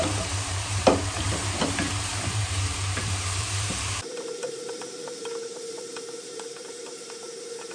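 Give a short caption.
Red rice fried rice sizzling in a nonstick wok while a wooden spatula stirs it, with sharp clicks and scrapes of the spatula on the pan.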